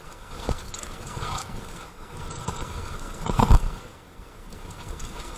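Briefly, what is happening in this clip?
Mountain bike clattering and rattling over a rough bike-park trail.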